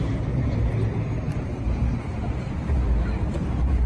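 Steady city street traffic noise, a low rumble of passing cars.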